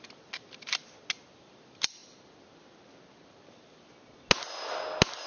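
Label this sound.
pistol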